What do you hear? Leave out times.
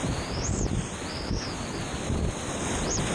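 Whitewater rapids on a steep mountain creek rushing loudly and steadily around a kayak running them, heard up close from the boat. Frequent irregular thumps of water splash against the boat and camera.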